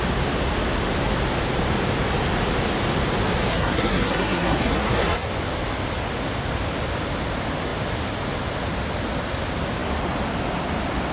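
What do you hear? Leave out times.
Mountain creek rushing over boulders: a steady, even rush of water.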